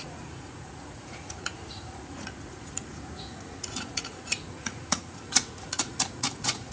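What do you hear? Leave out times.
Knife blade scraping and chipping old friction lining off the metal clutch plate of a high-speed sewing machine's clutch motor.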